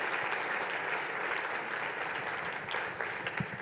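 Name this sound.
applause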